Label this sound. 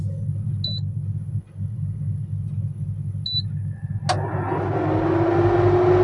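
electric cooktop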